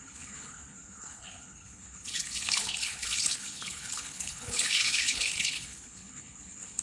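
Coconut milk poured onto pumpkin pieces in a clay pot, splashing and trickling in two pours of about a second and a half each, the first starting a little over two seconds in.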